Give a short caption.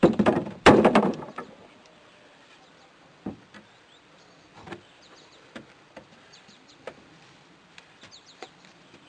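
Rough-cut wooden boards knocking and clattering as they are handled and set into a timber frame.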